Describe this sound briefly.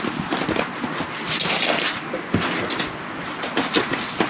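2020 Panini Mosaic football cards being handled: glossy cards slid off one another and flicked through by hand, with a clear plastic penny sleeve crinkling.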